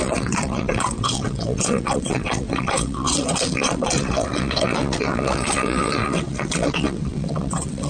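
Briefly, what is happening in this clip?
Close-miked chewing of French fries: crunching and wet mouth clicks.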